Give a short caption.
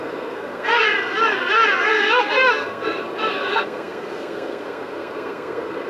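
Humboldt penguin braying.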